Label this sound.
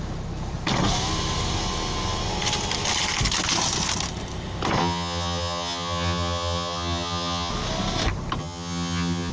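power window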